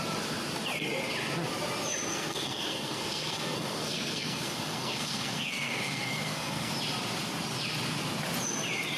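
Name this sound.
animal call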